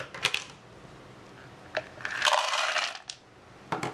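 Dry cacao beans rattling into a hard plastic container: a few sharp clicks at first, then a dense clatter of beans for nearly a second about two seconds in, and a couple of last clicks.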